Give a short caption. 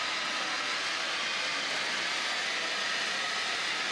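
Bicycle-driven blender running steadily, its blade spinning through a smoothie mix as the rider pedals: a loud, even whir.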